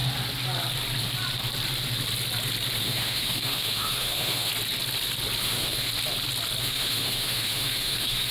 Lugang Mazu Temple, 鹿港鎮 - Walking in the temple
Walking in the temple, Pilgrimage group, firecracker